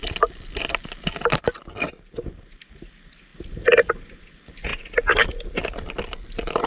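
Underwater recording of a Hawas Power Rap suspending minnow lure being jerked through the water: irregular clicks from its internal rattle mixed with bubbling water.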